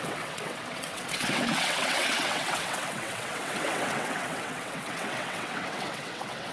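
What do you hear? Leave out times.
Sea water sloshing and lapping around a golden retriever swimming beside a concrete pier.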